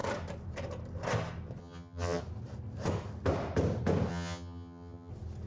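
Thin stamped aluminum shingle panels knocking and clicking as they are handled and fitted into place. The light knocks come about once a second, with a quick cluster near four seconds in, then the sound settles.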